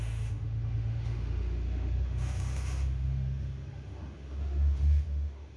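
Electric arc welding on a cracked Stihl 070 chainsaw crankcase: short crackling hiss bursts as the arc is struck, once at the start, again about two and a half seconds in and briefly near the end, over a steady low hum.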